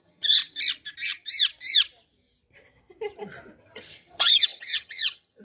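A caged green parakeet squawking in two quick bursts of several shrill calls each, one about half a second in and the other near the end.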